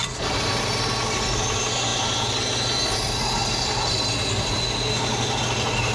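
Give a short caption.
Sears Craftsman 10-inch motorized band saw running with a steady motor hum, its blade cutting through a small wooden block.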